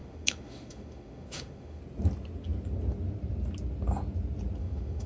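Two sharp clicks in the first two seconds, then a low steady rumble with a few faint ticks from about two seconds in: handling noise of a hand pressing a small plastic figure part in place with a screwdriver.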